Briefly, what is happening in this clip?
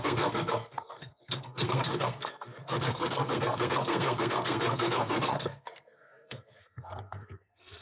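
Hand scrubbing against the metal fins of a refrigerator's evaporator coil.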